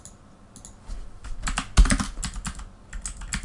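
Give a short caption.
Typing on a computer keyboard.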